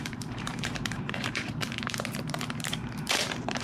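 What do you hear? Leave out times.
Foil wrapper of a Pokémon Sun and Moon booster pack crinkling and tearing as it is opened by hand, a run of sharp crackles.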